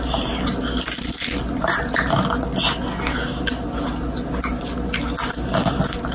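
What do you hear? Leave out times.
Close-up mouth sounds of a woman and a toddler eating seafood boil: wet chewing, smacks and small irregular clicks.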